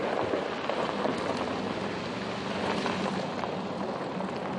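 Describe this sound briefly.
Porsche Cayenne Turbo's tyres crunching over a loose gravel dirt track: a gritty hiss dotted with sharp ticks of flung stones, with the engine low underneath. It swells.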